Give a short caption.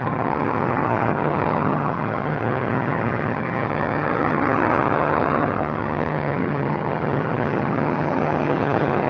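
Steady road traffic: cars passing one after another.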